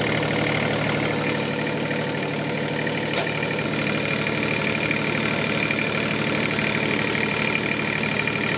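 Ventrac 4520 compact tractor's 24 hp three-cylinder Kubota engine idling steadily, with one light click about three and a half seconds in.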